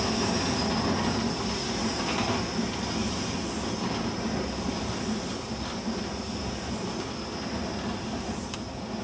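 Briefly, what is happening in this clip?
Snowdon Mountain Railway steam locomotive and its carriage moving slowly over the yard track, with a rumbling rattle and a steady high-pitched wheel squeal. It grows fainter as the train moves away.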